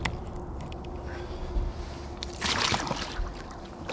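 A flathead catfish released over the side of a boat, with a splash into the river about two and a half seconds in.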